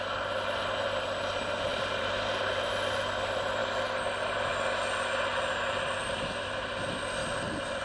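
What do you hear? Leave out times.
Caterpillar Challenger MT865C tracked tractor's C18 six-cylinder diesel running steadily under load as it pulls a plough through the soil, with a thin high whine over the engine note.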